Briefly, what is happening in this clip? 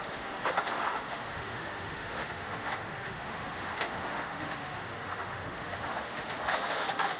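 Hitachi ZX870 excavator's diesel engine running steadily under hydraulic load, with irregular metallic clanks and rattles from its clamshell grab as it works mud.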